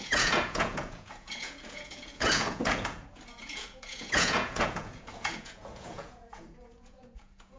Campo Bemfeito, Portugal - As Capuchinhas, tear
Tear das Capuchinas em Campo Bemfeito, Castro dAire, Portugal. Mapa Sonoro do Rio Douro. Working loom in Castro dAire, Portugal. Douro River Sound Map.
20 July 2011